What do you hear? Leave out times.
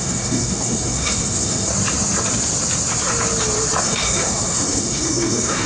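Steady high-pitched drone of insects.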